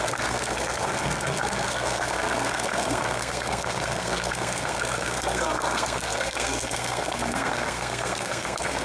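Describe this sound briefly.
A pot of tomato-based pork stew (menudo) bubbling as it cooks, a steady dense crackle of small pops.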